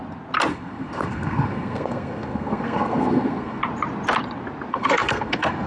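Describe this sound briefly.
Footsteps crunching on a gravel drive.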